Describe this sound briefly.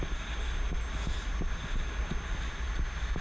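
Wind rumbling over a helmet-mounted GoPro's microphone while cycling, a steady low buffeting, with frequent small irregular knocks from the bike and mount jolting over the path.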